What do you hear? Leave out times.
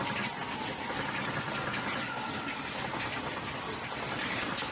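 Space Mountain roller coaster train running along its track, a steady rumble full of rapid clicks and clatter, with a faint steady hum underneath.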